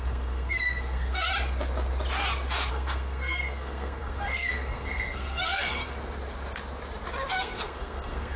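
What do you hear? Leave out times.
A flock of sulphur-crested cockatoos calling as they feed in a treetop.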